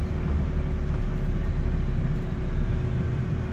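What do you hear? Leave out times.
Wright StreetDeck double-decker bus's Daimler diesel engine and exhaust heard from the upper deck while under way, a low rumble with a steady hum and a few sharp rattles.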